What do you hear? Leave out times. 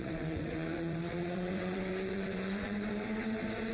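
Carbureted Ford 2300 four-cylinder short-track race car at racing speed, heard from inside the cockpit.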